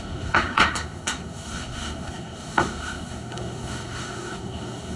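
Kitchen knife cutting fried tofu on a plastic cutting board: a few sharp knocks of the blade on the board, two close together about half a second in and one more near three seconds, with a faint steady hum underneath.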